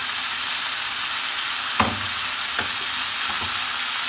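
Diced chicken sizzling steadily as it fries in a non-stick pan. A metal spoon clicks sharply against the pan about two seconds in, then twice more, lighter, soon after.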